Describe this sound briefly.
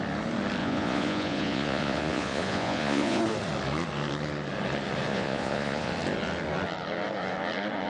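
Several motocross bikes racing, their engines revving and changing pitch as they accelerate and shift, the engine notes overlapping.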